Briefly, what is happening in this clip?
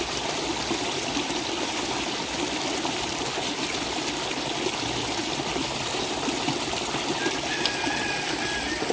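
Small stream running and trickling over rocks in a steady, even rush of water.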